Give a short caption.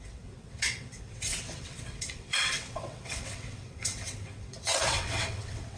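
Salad being tossed with tongs in a glass bowl.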